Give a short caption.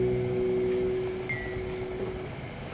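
Acoustic guitar's last chord ringing out.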